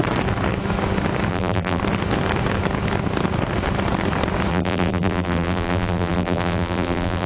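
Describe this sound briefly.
DJI Phantom 1 quadcopter's motors and propellers buzzing steadily, heard through the camera mounted on the drone, with wind noise on the microphone.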